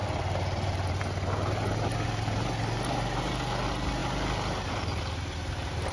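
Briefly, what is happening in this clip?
Motorbike engine running steadily while riding over a rough dirt road, with road and wind noise.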